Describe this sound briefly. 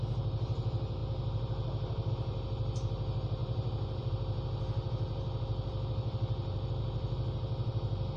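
Engine running steadily: a low drone with a fast, even throb.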